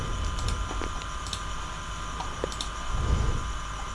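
A few faint, scattered computer mouse clicks over a steady low electrical hum and hiss.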